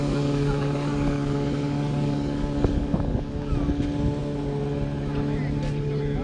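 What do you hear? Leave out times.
Sportbike engines running steadily.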